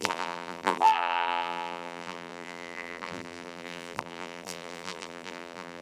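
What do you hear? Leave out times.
A tennis serve.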